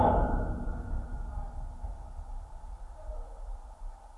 The Masterpiece, Bentonville, Arkansas, USA - The Masterpiece
Geophone recording from the underside of The Masterpiece, a ridable work of art, that has been incorporated into a mountain bike trail in the Slaughter Pen network of trails. Bikes catch big air on this metal structure and then land hard.
Benton County, Arkansas, United States, 7 October 2021